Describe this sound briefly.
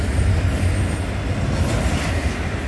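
Florida East Coast Railway intermodal freight cars rolling past close by: a loud, steady rumble and clatter of steel wheels on the rails.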